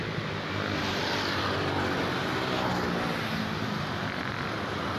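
Road traffic: motor vehicle engines running past, a steady drone with road noise.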